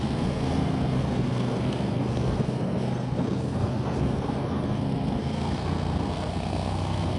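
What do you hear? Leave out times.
Mud motor on a jon boat running steadily at speed, a constant engine drone that shifts only slightly in pitch, over a rush of wind and water.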